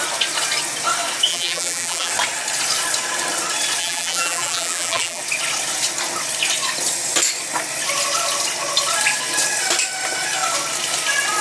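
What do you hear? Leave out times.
Kitchen faucet running in a steady stream into a stainless steel sink while dishes and cutlery are washed by hand, with frequent clinks and knocks of plates and utensils.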